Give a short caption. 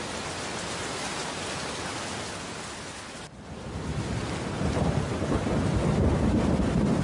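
Thunderstorm: heavy rain with rolling thunder.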